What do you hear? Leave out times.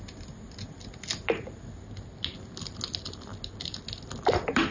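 Raw chicken pieces being worked by hand with dry spice powders in a ceramic bowl: irregular squishing and gritty scraping.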